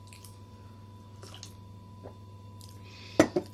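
Eating sounds: chewing and a sip from a glass of coffee, then one sharp knock a little over three seconds in as the glass is set down on the table.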